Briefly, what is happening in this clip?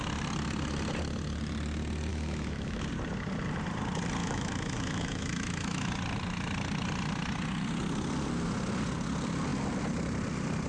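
Racing kart two-stroke engines at full race pace, heard from on board: a loud, buzzing engine note that rises and falls in pitch as the throttle is opened and lifted through the corners.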